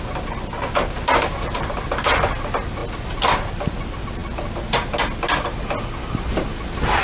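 Plastic ladder of a Bruder MAN toy fire engine being raised and extended by hand: about half a dozen faint plastic clicks at irregular intervals.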